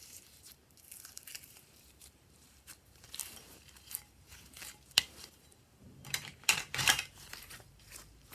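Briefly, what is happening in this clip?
Blue glitter slime being peeled off a plastic shell-shaped tray: quiet, sticky crackling and tearing.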